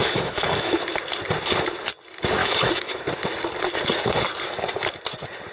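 Footsteps scuffing and crunching irregularly over rocky mountain ground, with the sound breaking off briefly about two seconds in.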